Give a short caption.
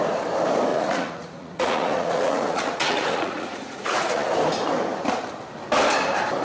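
Skateboard wheels rolling and carving around a concrete pool bowl, a loud continuous rumble broken by sharp knocks and thuds of the board. The rolling noise stops abruptly and starts again several times.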